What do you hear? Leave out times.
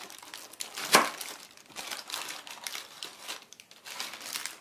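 Paper liners crinkling and rustling as crumble-topped dessert bars in molded-pulp takeout boxes are handled and cut with a knife. A couple of light clicks come first.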